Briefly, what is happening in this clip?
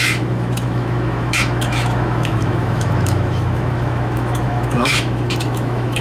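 A person eating from a metal sizzling plate: scattered light clicks and taps of a utensil and mouth sounds, over a steady low hum.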